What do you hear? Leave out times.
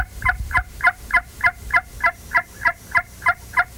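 Turkey yelping on a turkey call.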